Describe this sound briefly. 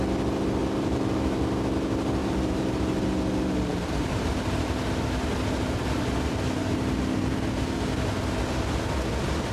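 Divco milk truck's engine pulling away and accelerating through a manual gearbox, heard from inside the open cab.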